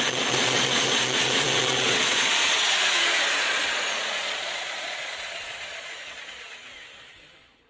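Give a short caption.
Ozito hammer drill boring into a brick wall.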